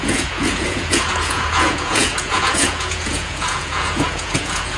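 Pocket knife scraping and picking at the seam between a ceiling supply register's sheet-metal box and the sheetrock, clearing out mold and debris: irregular short scratches and ticks over a low steady hum.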